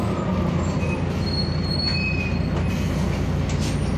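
Interior ride noise aboard a 1998 Mercedes-Benz O405N2 city bus under way, its Mercedes-Benz OM447hLA six-cylinder diesel running with a steady low drone. A couple of brief high squeals come about one and a half seconds in.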